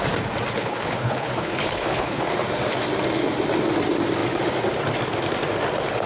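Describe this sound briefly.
HO scale model train running along the track.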